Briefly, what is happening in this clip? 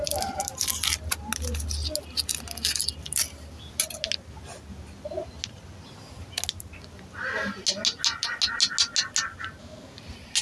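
Foil wrappers of small chocolate balls crinkling as they are peeled off by hand.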